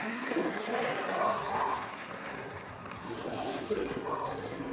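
Audience applauding, with people's voices heard over the clapping.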